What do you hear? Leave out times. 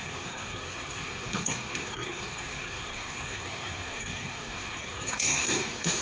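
Wire-mesh skimmer clinking against the steel pot and the frying pan while boiled gnocchi are scooped out of the water and dropped into the sauce.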